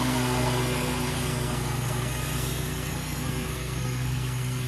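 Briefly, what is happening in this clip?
Scag Tiger Cat II zero-turn mower mowing, its engine running steadily with the blades cutting grass.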